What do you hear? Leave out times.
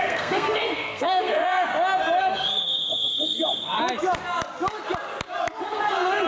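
Several people shouting nearly without a break in a large hall.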